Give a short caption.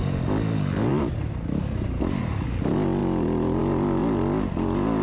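Motocross bike engine ridden hard around a dirt track, its pitch repeatedly climbing and dropping as the throttle opens and closes through the gears. A few sharp knocks stand out over the engine.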